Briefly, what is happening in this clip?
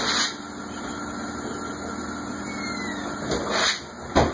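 Knocks and clatters of a kitchen refrigerator door and a glass beer bottle as a dog opens the fridge and takes the bottle out, over a steady hiss.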